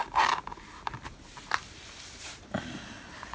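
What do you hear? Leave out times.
VersaColor ink pad being dabbed by hand around the edges of a clear stamp: an irregular series of faint short scuffs and taps.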